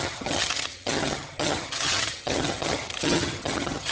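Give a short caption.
Aerial fireworks launching and bursting in quick succession.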